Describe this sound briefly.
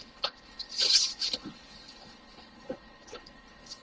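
Clear plastic bags rustling and crinkling with small clicks as bags of diamond painting drills are handled and packed into a bigger bag.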